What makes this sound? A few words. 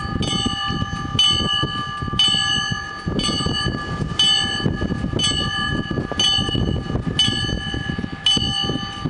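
crossing bell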